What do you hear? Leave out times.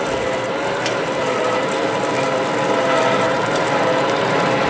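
Allett machine's electric motor driving its spinning lawn-rake (scarifier) cassette on a test pass to check how deep the tines reach, set almost to the bottom.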